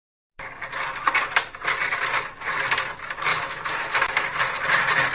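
Toy tabletop foosball game in play: plastic rods sliding and twisting in the frame, with a continuous rattle of quick plastic clicks and clacks as the plastic players knock the ball about. It starts suddenly about half a second in.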